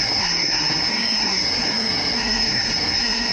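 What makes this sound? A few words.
departure bell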